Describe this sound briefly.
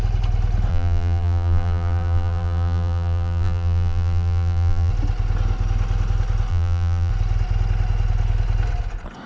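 1982 BMW R100RS's air-cooled flat-twin boxer engine running steadily.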